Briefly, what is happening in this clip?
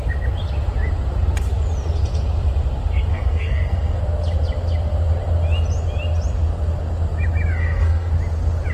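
A steady low rumble with scattered short bird chirps and calls over it, some of them quick rising or falling glides.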